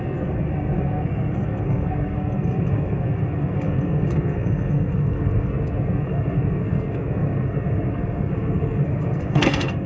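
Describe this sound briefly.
Chevrolet Spin 1.2 LT cruising at steady speed, heard from inside the cabin: a continuous low drone of road and tyre noise with a faint engine hum.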